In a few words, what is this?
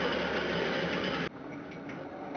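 miniature train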